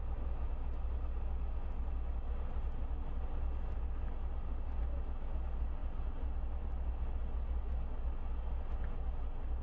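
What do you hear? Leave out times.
Land Rover trials vehicle's engine pulling slowly up and over a mud mound: a steady low rumble with no clear rises in revs.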